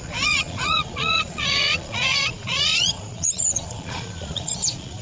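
Baby macaque crying: a run of about seven short arched cries, roughly two a second, then two higher, shrill squeals. It is crying from hunger, begging for food.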